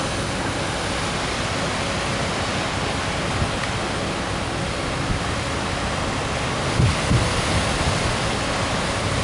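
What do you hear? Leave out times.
Steady wash of wind and distant beach surf.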